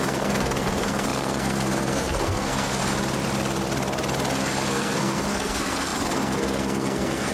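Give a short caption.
Light single-engine helicopter of the AS350 Écureuil type, its turbine and rotor running steadily.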